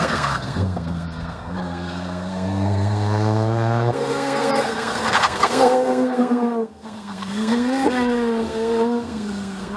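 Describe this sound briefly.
Rally cars at full racing pace on a tarmac stage, one after another, engines revving high and dropping repeatedly as they shift gear and brake for corners.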